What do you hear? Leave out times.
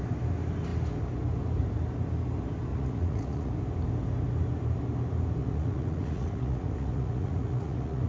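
Steady low room hum, with a few faint short clicks here and there.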